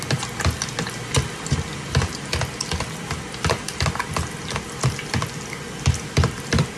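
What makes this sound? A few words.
pot of water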